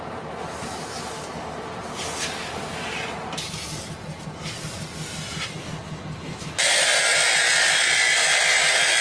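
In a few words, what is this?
orbital sander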